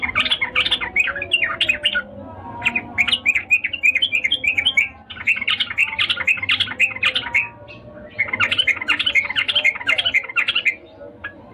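Yellow-vented bulbul (trucukan) singing in four rapid bubbly chattering bursts, each about two seconds long with short pauses between. The uploader presents it as a female's breeding call ('ngecuplik') to a male.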